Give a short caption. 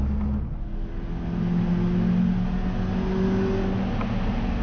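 Peugeot 306 GTi6's 2.0-litre four-cylinder engine heard from inside its stripped-out cabin, accelerating hard on track, its note climbing through the revs again and again as it pulls through the gears, over steady road and wind noise.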